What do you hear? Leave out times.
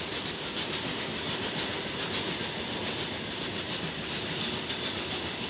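A long freight train of loaded open wagons rolls past at speed, a steady rumble and clatter of wheels on the rails.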